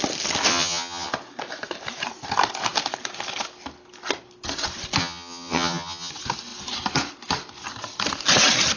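Plastic shrink wrap from a trading-card box being torn off and crumpled, crinkling and rustling in irregular bursts, with a louder burst of crinkling near the end.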